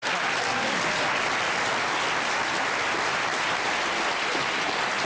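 Studio audience applauding steadily. The applause cuts in abruptly just after the start, out of dead silence.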